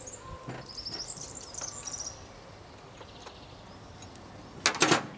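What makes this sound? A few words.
birds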